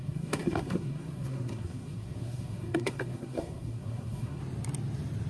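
Mud-covered plastic toys knocking against a concrete floor as they are picked up and set down, a few sharp clicks about half a second in, around two and a half seconds in and near the end, over a steady low hum.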